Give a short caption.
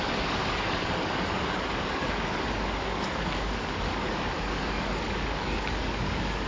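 Road traffic noise.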